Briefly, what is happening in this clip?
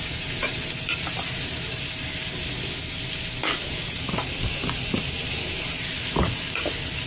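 Serving spoon tapping and clicking a handful of times against a ceramic plate as tossed vegetables are spooned onto it, over a steady faint high hiss.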